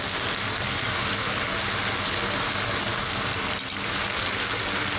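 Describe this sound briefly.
Garlic-soy sauce bubbling and sizzling hard in a frying pan over high heat, reducing down around chicken thighs, with a steady low hum underneath.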